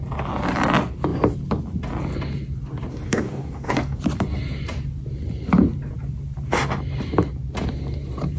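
Allen wrench slowly turning a threaded bow-light fitting into a plastic kayak hull: faint scratching and scraping with scattered small clicks, the sharpest click about five and a half seconds in, over a low steady hum.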